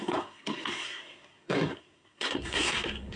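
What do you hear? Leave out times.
Cardboard boxes and paper inserts handled by hand: crinkling and scraping with a few sharp taps.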